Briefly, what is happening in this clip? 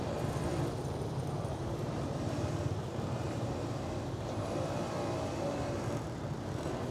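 Road traffic.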